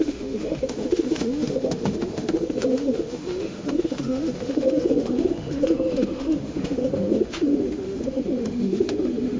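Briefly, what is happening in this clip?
Many racing pigeons cooing together in transport crates, a dense overlapping chorus of low coos.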